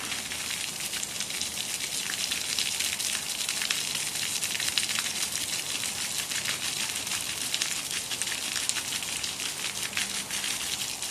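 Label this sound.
water spray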